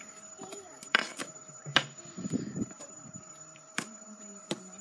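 Several sharp wooden knocks, about five in all: a hurley striking a ball and the ball bouncing on tarmac.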